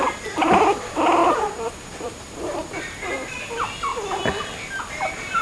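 Two-week-old pug puppy squeaking and whimpering in many short, thin, high-pitched calls that rise and fall, the cooing sound of very young puppies.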